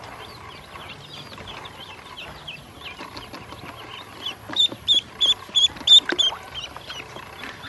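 Duckling peeping: a run of about six loud, high peeps at about four a second near the middle, with fainter high chirps around them. A brief knock follows the peeps.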